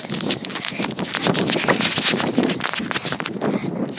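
Hurried footsteps, with the handheld phone's microphone rubbing and knocking against a cotton hoodie, giving a dense, irregular run of scuffs and knocks.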